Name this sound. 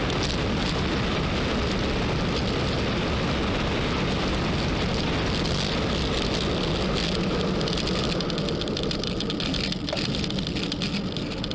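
wind noise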